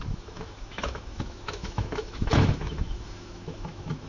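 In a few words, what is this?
electric screwdriver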